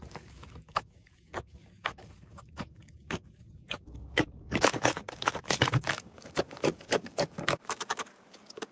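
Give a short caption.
Slime being squished, pressed and kneaded by hand: a string of sticky clicks, pops and crackles.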